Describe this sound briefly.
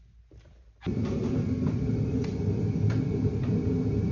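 Kerosene forced-air heater running.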